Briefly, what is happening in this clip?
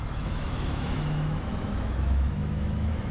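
Renault refuse truck's diesel engine running, heard from inside the cab as the truck drives slowly, its low note shifting up and down as it pulls away and slows. Short clicks and knocks come now and then.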